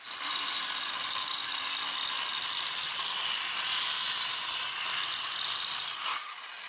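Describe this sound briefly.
Handheld circular saw ripping a sawo Jawa board lengthwise: a steady high motor whine mixed with the rushing hiss of the blade in the wood.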